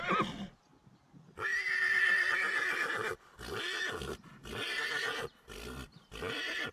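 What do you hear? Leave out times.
A foal whinnying again and again.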